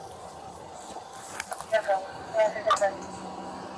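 Indistinct voices talking over a steady background noise, with a few sharp clicks.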